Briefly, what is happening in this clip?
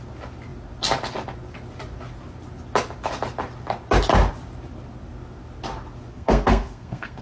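Fidget toys being set down, picked up and shuffled by hand on a paper board over carpet: a run of irregular knocks and thumps with light handling rustle, over a faint steady low hum.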